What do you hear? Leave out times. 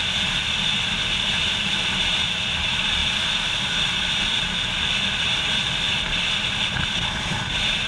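Motorcycle riding along at speed, its engine running under a steady rush of wind over the onboard camera's microphone.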